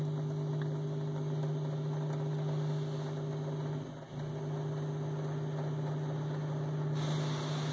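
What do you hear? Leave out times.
Automatic car wash heard from inside the car's cabin: water and foam spraying and pelting the windshield and body over a steady low hum.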